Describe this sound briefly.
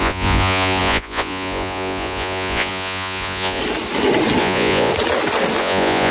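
Heavy rain falling steadily on pavement and metal, an even hiss.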